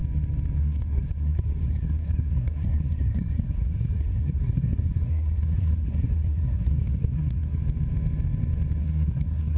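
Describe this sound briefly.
Steady low drone of a biplane's piston engine and rushing air in level flight, with a faint steady high tone held throughout.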